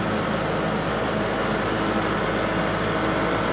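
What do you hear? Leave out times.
Kubota MX5400 tractor running steadily as it drags a land plane over gravel, giving a constant mechanical drone with a few held tones.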